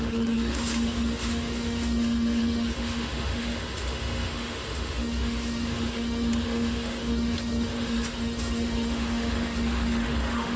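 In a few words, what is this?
machine hum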